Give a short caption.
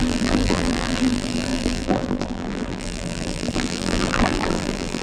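Norco Torrent steel hardtail mountain bike riding fast down a dirt singletrack.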